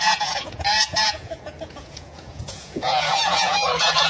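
Flock of white domestic geese honking: a few honks in the first second or so, then many overlapping honks from about three seconds in.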